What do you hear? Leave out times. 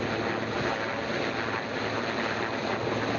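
Helicopter flying close: a steady, loud rotor and engine noise.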